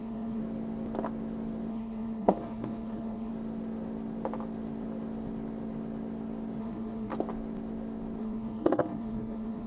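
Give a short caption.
Small plastic Gogo's Crazy Bones figures being flicked and knocking against each other on a cardboard board.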